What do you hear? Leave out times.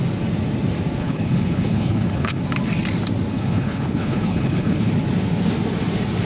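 Shopping cart rolling over a store floor.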